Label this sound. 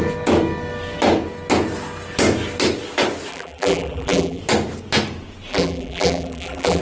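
tile tapping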